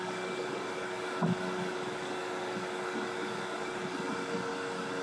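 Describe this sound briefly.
Vacuum cleaner running steadily, a constant hum with a few sharp knocks.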